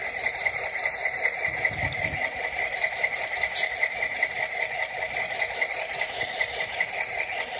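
Bachmann SD9 model locomotive's DCC sound decoder playing a diesel engine idle through its small speaker, a steady rhythmic chugging of about three beats a second.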